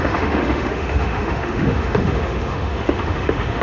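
Fireworks display in a continuous barrage: a steady low rumble of bangs with many short sharp pops and crackles scattered through it.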